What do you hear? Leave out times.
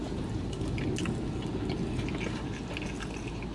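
Close-up mouth sounds of a man chewing a bite of McDonald's burger.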